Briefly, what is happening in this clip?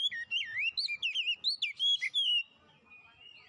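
Oriental magpie-robin singing loud bursts of rich, varied whistled phrases.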